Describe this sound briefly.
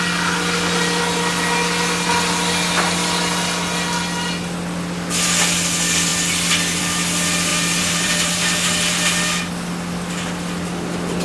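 Sawmill machinery running steadily.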